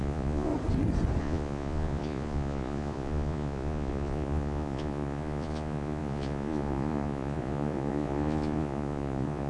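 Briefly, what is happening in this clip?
Steady outdoor background rumble dominated by wind on the microphone.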